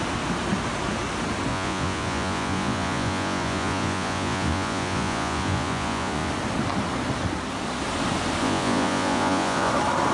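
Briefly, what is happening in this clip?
Muddy, flood-swollen mountain river rushing.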